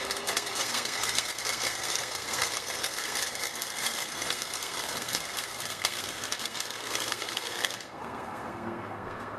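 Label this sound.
welder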